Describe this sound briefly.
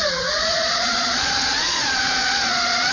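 GEPRC CineLog35 cinewhoop FPV quadcopter's brushless motors and propellers whining.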